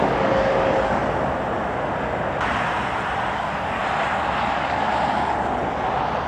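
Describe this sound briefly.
A tram running.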